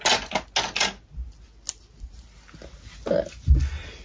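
Small skincare bottles and jars clicking against each other and the shelf as they are picked up, a quick run of sharp clicks in the first second and one more about two seconds in. A duller knock near the end.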